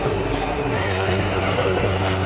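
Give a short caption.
Diesel engine of heavy earthmoving equipment running steadily.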